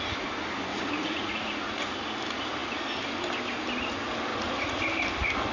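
Outdoor street ambience: a steady hum of distant traffic, with a few short high chirps about five seconds in.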